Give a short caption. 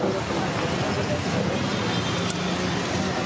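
Steady street traffic noise with a low engine hum. A few sharp clinks of steel serving ware stand out.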